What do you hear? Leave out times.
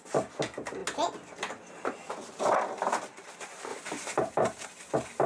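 A cloth damp with white spirit wiping the bare cast-iron table of a JET JWBS-18Q bandsaw in quick rubbing strokes, with light knocks against the table. It is cleaning off the factory's protective coating.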